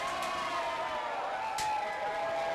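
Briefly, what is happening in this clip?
A crowd of young partygoers cheering a drink being downed. It opens with two short shouts.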